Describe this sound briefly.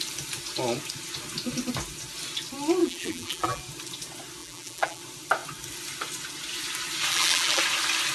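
Food sizzling in hot oil in a wok.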